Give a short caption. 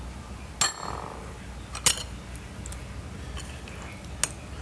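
Metal spoon and serving utensils clinking against ceramic plates and bowls: about six separate sharp clinks, the first ringing briefly and the last a quick double.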